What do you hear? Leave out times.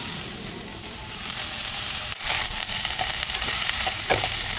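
Chopped spring onions sizzling in a hot pan on the stove, with repeated clicks and scrapes of a spatula stirring them against the pan.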